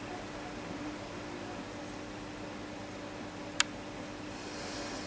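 A man nosing and then sipping a glass of IPA: mostly quiet room with a faint steady hum, one sharp click a little before four seconds in, and a brief soft hiss about five seconds in.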